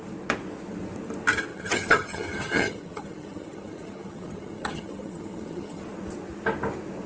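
Steel ladle stirring thick gravy in a kadai, clinking and knocking against the pan. There is a cluster of ringing metal clinks about one and a half to two and a half seconds in, and single knocks before and after.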